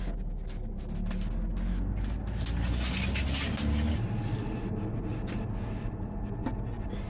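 Dry firewood sticks rustling and scraping as they are pushed into a small wood fire on a mud hearth, with scattered clicks and a sharp knock about three and a half seconds in.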